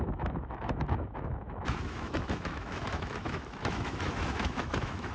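Hurricane-force wind buffeting the microphone with a heavy low rumble and sudden gusts, over driving rain and rough storm-surge water. About two seconds in, the sound turns abruptly hissier and fuller.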